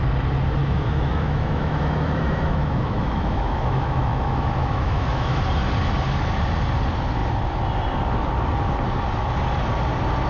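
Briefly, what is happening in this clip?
Steady road noise of a motorbike riding in city traffic.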